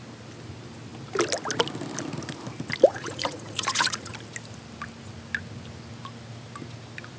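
Water splashing as a released northern pike kicks away beside the kayak: a cluster of splashes starting about one and a half seconds in and lasting a few seconds, then a few scattered drips.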